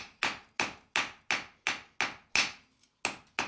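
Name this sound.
blacksmith hammer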